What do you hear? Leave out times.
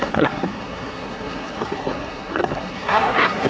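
A vehicle's engine running steadily.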